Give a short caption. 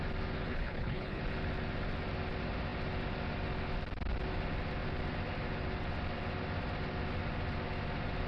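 City bus engine running at a steady pitch, heard loud inside the passenger cabin because the engine compartment hatch is open. The drone holds even throughout, as at a constant cruising speed.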